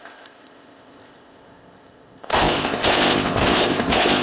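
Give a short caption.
M16A2 rifle in .223 firing on a range.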